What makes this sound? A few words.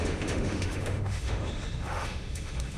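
dog drinking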